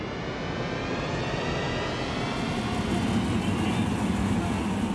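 Race car engine running hard, growing steadily louder and rising slowly in pitch, then cut off suddenly.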